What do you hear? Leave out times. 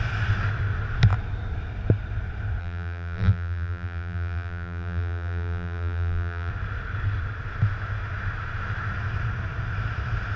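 Wind rushing over a camera microphone in paraglider flight.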